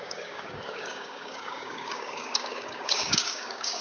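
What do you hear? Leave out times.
Mountain creek water running over a rocky bed, a steady rushing trickle.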